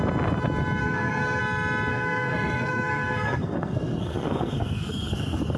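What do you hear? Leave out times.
Vehicle horns held down in long, steady blasts, several at once.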